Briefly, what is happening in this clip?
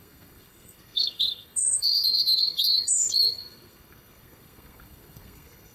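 European robin singing.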